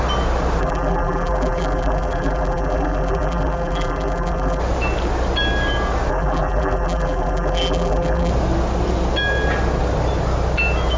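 Wind chimes ringing now and then, single high notes at several different pitches struck at irregular moments, over a steady background hiss and low hum.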